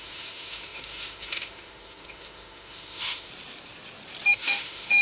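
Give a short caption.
Metal detector sounding three short high beeps as it is swept over dry leaf litter.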